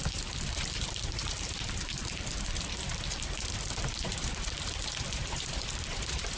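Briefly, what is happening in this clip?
Steady rain falling, with many individual drops ticking close by over a low, even rumble.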